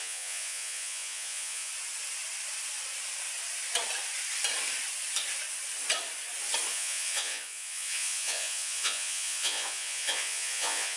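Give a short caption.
Diced pork belly sizzling in oil in a metal wok as it is stir-fried. A metal ladle scrapes and clicks against the pan, in many short strokes over a steady hiss.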